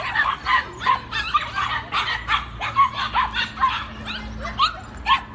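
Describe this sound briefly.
Several puppies yapping and yipping over one another in a dense, unbroken stream of short high-pitched barks, with some whimpering.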